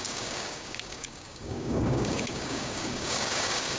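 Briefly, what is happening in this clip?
Heavy wind-driven rain and strong gusts of a severe storm cell, rising and falling in surges.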